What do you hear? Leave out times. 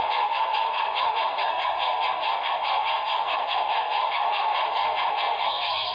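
Sound decoder of a Trix Challenger model steam locomotive playing rapid, even steam exhaust chuffs as the model runs on its test rollers.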